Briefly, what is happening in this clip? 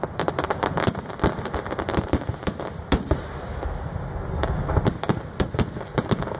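Fireworks display.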